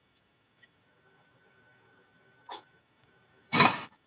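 Mostly near silence with a faint steady hum, broken by brief handling noises from a wire-mesh sieve and stainless steel mixing bowl as flour is sifted. A short clatter comes near the end.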